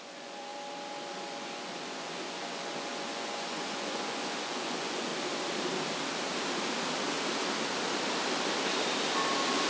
Soundscapes > Other
Wind and Winchimes 103125
Condo deck recording of my windchimes being blown around from gusty winds. Sometimes crickets can be heard in the quieter parts. Audio recorded with a Zoom H6 Essential. Audio edited (for volume) in AVS Audio editor Audio further edited (for crossfades) in Sony Vegas Pro 22.0. I had to edit out MANY loud commercial jets!
wind, gusts, wind-chimes